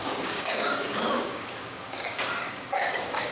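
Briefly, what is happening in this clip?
Several short coughs at irregular intervals.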